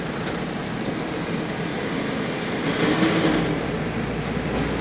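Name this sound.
road traffic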